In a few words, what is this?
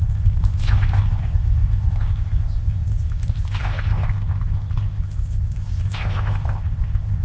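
water lapping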